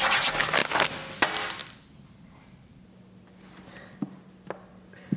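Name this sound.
pen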